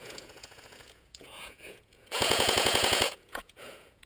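Airsoft rifle firing a full-auto burst of about a second, roughly a dozen shots in a fast even rattle, loud and close.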